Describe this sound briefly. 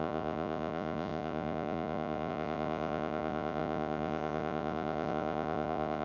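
Komatsu PC228LC-8 excavator's diesel engine running steadily under work, a fast even pulsing with a steady tone over it, as the machine digs and swings.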